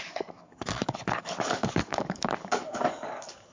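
Toy packaging being handled and opened: a run of irregular rustles, crinkles and sharp clicks of cardboard and plastic.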